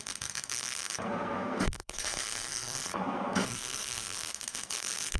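Wire-feed welder arcing: the crackling sizzle of plug welds laid through drilled holes to fuse a steel plate onto an air compressor's mounting bracket, in four stretches broken by short pauses.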